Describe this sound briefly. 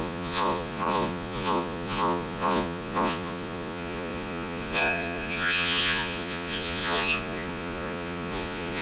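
Chef's knife chopping carrot on a wooden cutting board: a few separate knocks.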